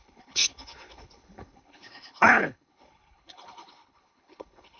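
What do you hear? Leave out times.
Goats bleating in wavering calls while the herd is driven around the pen.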